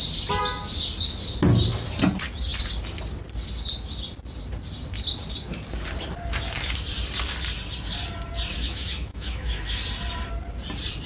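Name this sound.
birds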